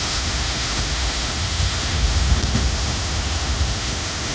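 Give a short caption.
Steady low rumble of wind on the microphone over faint outdoor background noise.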